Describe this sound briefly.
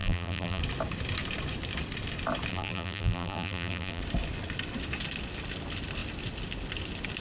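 Underwater ambience picked up through a camera housing.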